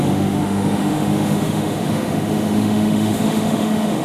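Honda Hornet motorcycle engine running at a steady cruise on the highway, heard through the rider's helmet-mounted mic.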